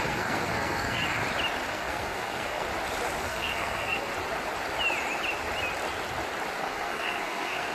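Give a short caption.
Steady rush of a river in flood.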